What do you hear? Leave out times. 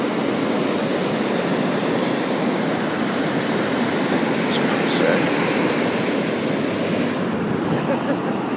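Ocean surf washing up a sandy beach: a steady rushing wash of waves at the waterline.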